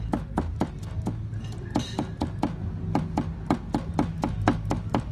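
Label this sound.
cleaver chopping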